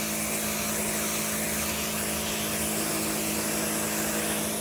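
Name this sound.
pressure washer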